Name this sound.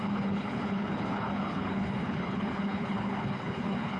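freight train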